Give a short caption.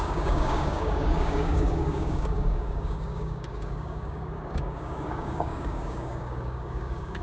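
Handling noise of a fabric CD visor organizer being fitted onto a car's sun visor.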